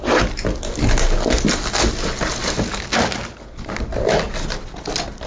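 Packaging of a 2023 Topps Chrome Logofractor card box being handled and opened: irregular crinkling and rustling, with a couple of louder scrapes about three and four seconds in.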